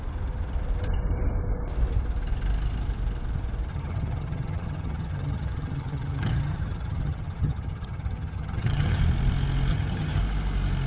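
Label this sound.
tractor engine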